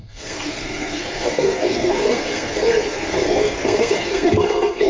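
Bathroom sink tap running while a Feather Popular safety razor is rinsed in the stream, the water splashing unevenly through the head; the lather rinses out easily. The water comes on about half a second in and stops just before the end.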